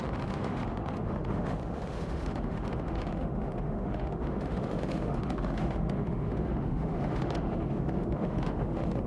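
Soyuz-2.1a rocket's booster and core-stage engines running during ascent: a steady low rumble that holds even throughout.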